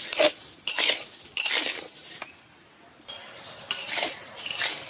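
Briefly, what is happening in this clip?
A spatula scraping and stirring dry moong dal around a hot metal kadai as the dal is dry-roasted.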